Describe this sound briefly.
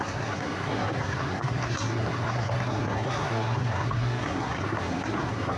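Water boiling in a wok used as a steamer, a steady bubbling and crackling, while batter is poured in a thin stream into the cake pan sitting in the water.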